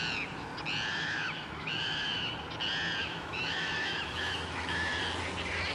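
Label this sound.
animal call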